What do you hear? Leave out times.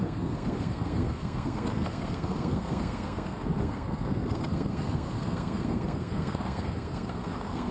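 Wind buffeting the microphone of a handlebar-mounted GoPro Hero 2 on a moving bicycle: a loud, steady, low rumble.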